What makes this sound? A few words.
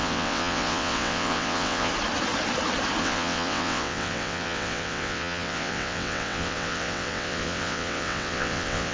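running water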